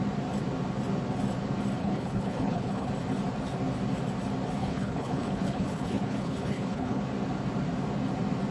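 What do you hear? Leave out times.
Steady background hum and hiss with a few constant low tones, no distinct strokes.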